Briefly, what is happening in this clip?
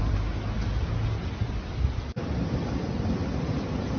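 Steady rushing noise of storm water in three clips cut together.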